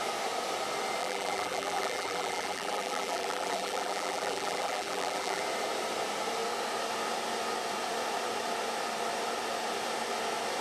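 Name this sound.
drone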